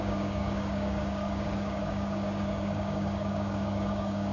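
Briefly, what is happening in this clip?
Gorenje WA65205 front-loading washing machine in the final spin with a king-size duvet: a steady motor and drum hum.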